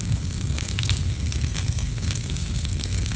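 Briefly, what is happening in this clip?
Large log bonfire burning, with frequent irregular sharp crackles and pops over a steady low rush.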